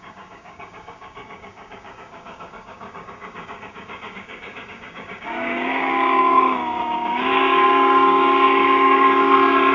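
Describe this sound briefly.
Southern Pacific 4449's steam exhaust chuffing faintly in the distance, slowly growing louder.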